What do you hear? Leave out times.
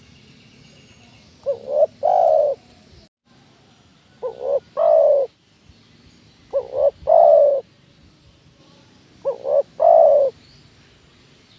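Spotted dove cooing.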